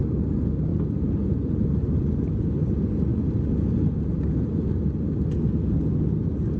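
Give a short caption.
Steady low rumble of an Airbus A320-214's CFM56-5B turbofan engines and airflow, heard inside the passenger cabin during the climb-out.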